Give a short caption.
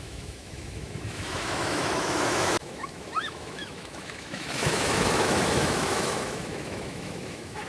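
Small sea waves breaking and washing up onto a sandy beach.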